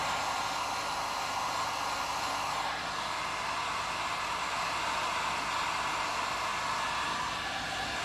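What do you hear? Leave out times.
Heat gun blowing steadily as it shrinks heat-shrink tubing onto bicycle cables.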